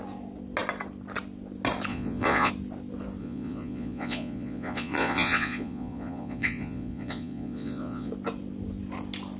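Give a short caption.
A metal fork clinking and scraping against a plate of rice, in scattered sharp clinks, a few of them loud, with chewing and mouth sounds between them. A faint steady hum lies underneath.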